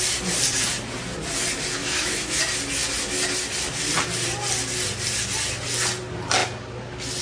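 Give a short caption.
Square steel tubing being hand-sanded with a sanding block in quick back-and-forth strokes, a dry scratchy rubbing with a few short pauses.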